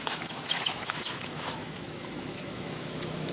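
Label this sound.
monkey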